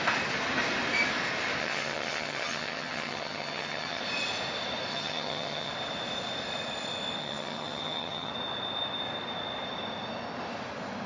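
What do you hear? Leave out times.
Freight train of tank cars rolling past, steel wheels squealing in thin high tones over continuous clattering rumble.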